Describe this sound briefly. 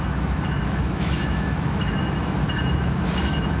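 Diesel locomotives of a BNSF freight train, led by unit 7464, running past close by with a steady heavy engine rumble.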